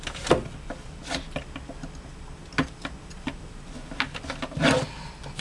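Pet minks scrabbling about a cupboard floor among papers and cables: scattered light taps, knocks and rustles, with a louder knock near the end.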